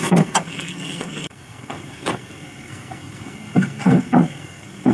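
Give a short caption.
Irregular knocks and bumps from a generator's steel fuel tank being scrubbed with a scouring pad and turned over by hand.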